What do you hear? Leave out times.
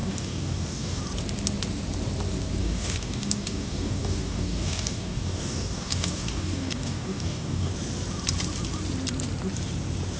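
Outdoor ambience.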